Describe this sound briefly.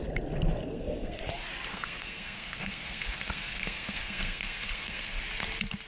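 River waterfall rushing and splashing around a camera held in the white water.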